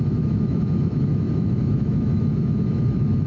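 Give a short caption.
ATR 42-600 turboprop engines and propellers heard from inside the cabin on final approach: a steady low drone with a thin high whine running through it.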